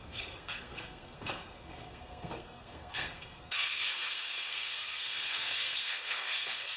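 A few light knocks and clicks, then, a little past three seconds in, a compressed-air blowgun hisses loudly and steadily for about three seconds, blowing out the mower's old air filter, before cutting off sharply near the end.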